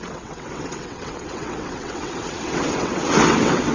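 Plastic tarpaulin rustling in the wind, a steady rushing noise that grows and swells near the end as the tarp billows and settles.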